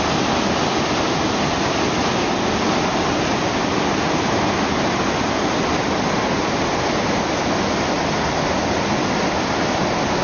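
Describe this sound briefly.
Waterfall and river rapids in heavy, churning flow: a loud, steady rush of water that doesn't change.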